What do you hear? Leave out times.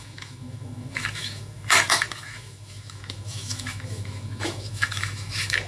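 Hard plastic toy gun being handled and worked.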